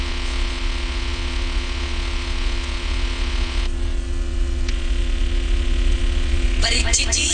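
Steady electrical mains hum from the stage sound system, with a hiss over it that drops away about three and a half seconds in.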